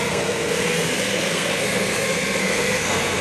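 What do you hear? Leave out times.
Several electric go-karts racing around an indoor track: a loud, steady din of motor whine, with pitches gliding up and down as the karts speed up and brake through the corners.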